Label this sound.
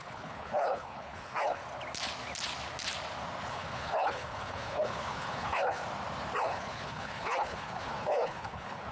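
dog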